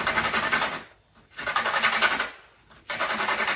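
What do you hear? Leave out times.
White pastel pencil being sharpened.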